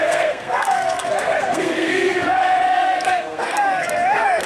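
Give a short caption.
A group of young men chanting loudly together in a victory chant, a string of drawn-out shouted notes that change pitch from phrase to phrase.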